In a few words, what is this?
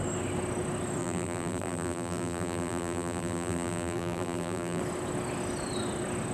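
ambient noise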